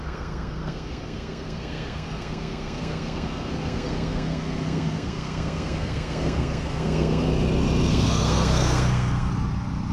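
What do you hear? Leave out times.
Steady wind and road noise from a bicycle being ridden on pavement: a rushing hiss over a low rumble and hum.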